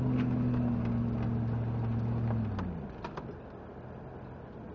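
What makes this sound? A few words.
4x4 engine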